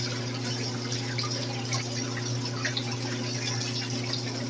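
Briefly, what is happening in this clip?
Kitchen tap running into a pot of water in a stainless-steel sink, with splashing as kale leaves, eggplant, zucchini and green pepper are rubbed and rinsed under the stream. A steady low hum runs underneath.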